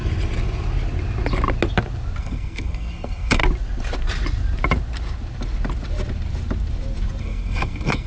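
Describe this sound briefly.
Scattered clicks and knocks of a screwdriver and plastic trim as screws are worked out of a car's dashboard panel, with a few sharp, loud taps among them, over a steady low rumble.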